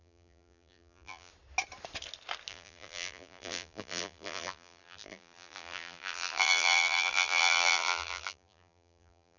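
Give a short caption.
A dog crunching and chewing food from a stainless-steel bowl, in bursts of crunches with pauses between.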